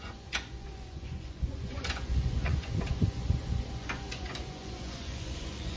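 Scattered metallic clicks and knocks, about six spread a second or so apart, from a wrench and the front lower control arm of a Hyundai Elantra being worked by hand, over a faint steady hum.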